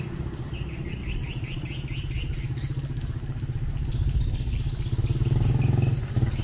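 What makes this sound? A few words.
engine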